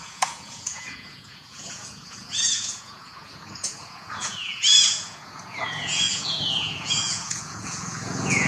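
Baby macaque giving a run of short, high squeals that drop in pitch, mostly in the middle of the clip, with a low dull noise near the end.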